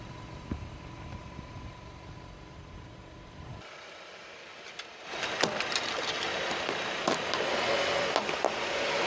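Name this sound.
car crushing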